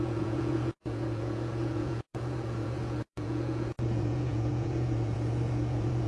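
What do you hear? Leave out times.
A steady low mechanical hum with an even hiss, cut by about seven brief silent gaps.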